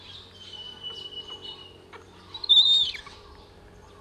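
High-pitched animal calls: a thin, steady whistle held for about a second and a half, then a short, louder squeal about two-thirds of the way in that drops in pitch as it ends, over faint scattered chirps.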